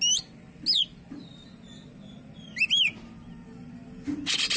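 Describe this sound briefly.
A caged cucak ijo (green leafbird) singing in loud bursts.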